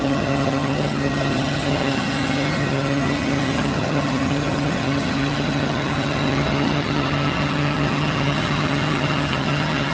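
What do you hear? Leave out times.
Volvo EC160C excavator's diesel engine running steadily under load as it digs clay and swings the boom.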